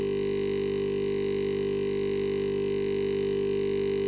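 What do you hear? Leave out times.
Refrigerator's single-piston reciprocating compressor, its top shell cut open, powered directly from the mains.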